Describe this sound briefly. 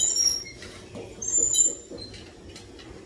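Pink plastic toy doll stroller being pushed along on carpet.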